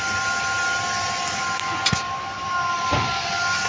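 A steady high whine made of a few held tones over a background hiss, with two light clicks near the middle and a soft knock about three seconds in.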